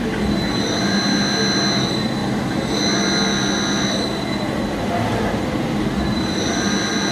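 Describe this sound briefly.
CNC vertical milling machine tapping threaded holes.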